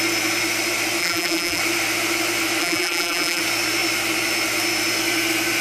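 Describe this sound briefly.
Ninja Professional Plus Kitchen System blender running loud and steady on its AutoiQ Dough program, its blade working butter, sugar and egg into cookie dough.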